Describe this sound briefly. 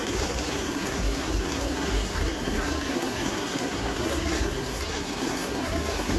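Heavy rain pouring steadily onto a flooded street: a dense, unbroken hiss with a low rumble beneath it.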